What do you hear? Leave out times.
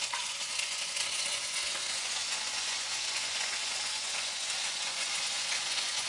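Hot oil sizzling in a nonstick frying pan as whole cumin seeds, dried red chillies and ginger paste fry in it, the tempering (tadka) for dal fry.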